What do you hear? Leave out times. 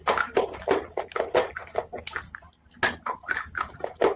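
Close-miked crunching and chewing of hard red chunks: a rapid, crackly run of bites and crunches with brief pauses.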